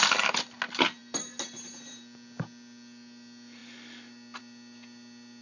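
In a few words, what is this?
metal parts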